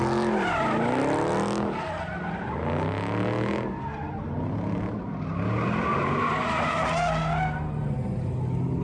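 Car doing donuts, its engine revving up and down hard with tyres squealing and skidding, in two bursts with a short lull about halfway through; in the later part the car is a purple Dodge Charger.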